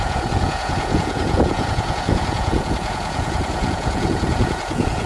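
Tofaş car engine idling: a steady, uneven low rumble.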